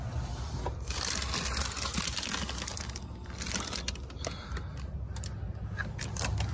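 Plastic protective seat covers crinkling in several bursts as they are brushed and pushed against, over a low steady rumble.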